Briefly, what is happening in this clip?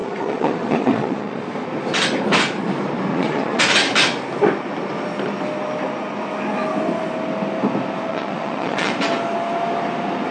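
Fukuoka City Subway 2000 series train with Hitachi GTO inverter traction, heard from inside a car while under way.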